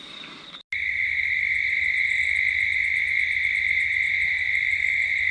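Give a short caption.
Crickets trilling steadily in the evening.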